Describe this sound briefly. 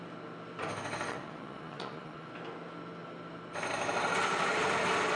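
Drill press motor running.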